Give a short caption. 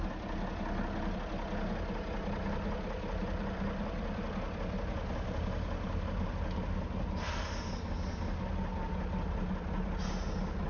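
Praga V3S trial truck's diesel engine running steadily under load as the truck crawls over a steep, rough section.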